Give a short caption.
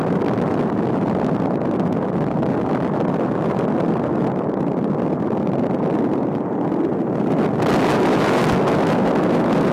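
Wind and road noise rushing in at an open car window as the car drives along, loud and steady.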